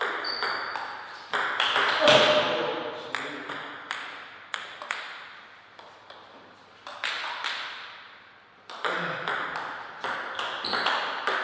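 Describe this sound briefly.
Table tennis ball clicking back and forth off the paddles and the table in several short rallies, with pauses between points. Short voices call out between points.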